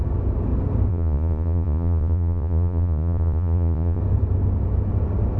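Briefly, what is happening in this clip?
Porsche sports car engine running hard on a race track, heard from inside the cabin under a heavy rumble of road and wind noise.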